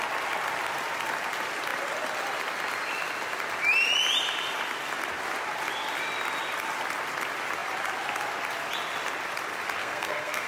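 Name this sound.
applause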